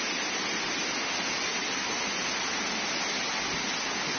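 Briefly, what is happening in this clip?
Steady rush of a waterfall falling into a pool below it, with a constant high hiss over the top.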